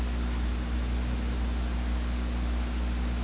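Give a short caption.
Steady low hum with an even hiss behind it, unchanging, with no other sound: the background noise of the recording setup.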